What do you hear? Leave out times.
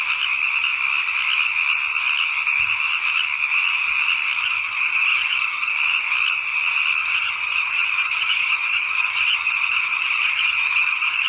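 A steady, dense chorus of frogs calling without a break, a night-time ambience.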